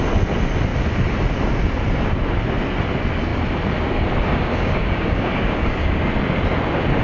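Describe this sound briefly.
Steady rush of wind buffeting the microphone over the road and engine noise of a moving vehicle.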